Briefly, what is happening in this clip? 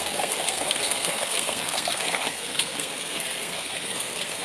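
Heavy rain drumming steadily on the tent, heard from inside, with a few small knocks and rustles mixed in.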